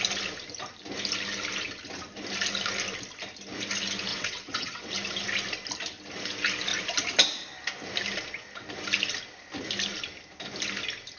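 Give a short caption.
Simpson Esprit 550 washing machine agitating a load of clothes in water.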